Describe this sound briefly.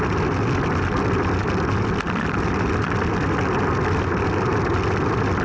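Steady rush of wind and road rumble on a bicycle-mounted Sony HDR-AS100V action camera during a downhill ride on a paved road.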